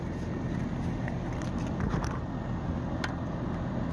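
Outdoor air-conditioning condensing unit running: a steady hum and fan whoosh, with a few faint clicks.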